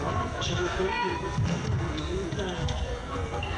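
Sounds of floorball play in a large sports hall: thumps and knocks from the court, the loudest just before two seconds in, under players' voices calling out.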